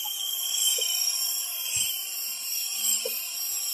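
Experimental ambient noise soundtrack: a dense high hiss with several wavering high whistling tones, a few faint short blips, and a low thud about two seconds in.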